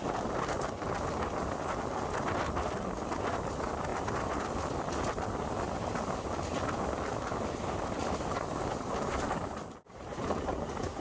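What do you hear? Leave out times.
Passenger train running at speed, heard from an open coach door: steady wheel and track noise with air rushing past.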